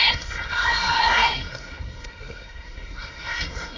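High-pitched voices shouting and calling out across a soccer field, loudest in the first second and a half with more calls a little after three seconds, over a steady low rumble of wind on the microphone.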